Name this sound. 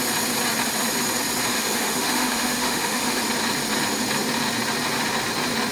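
metal lathe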